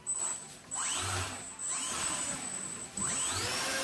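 Electric motor and propeller of a Volantex 768-1 P-51 Mustang RC plane run up three times on the throttle, each a rising whine, the third the longest and loudest.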